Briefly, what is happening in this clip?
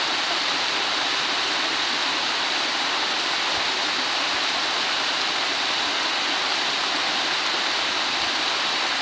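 Steady, even rush of water from a small five-metre waterfall in a mountain stream.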